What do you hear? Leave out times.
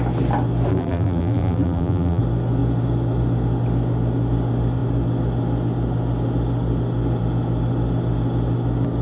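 Sewing machine running.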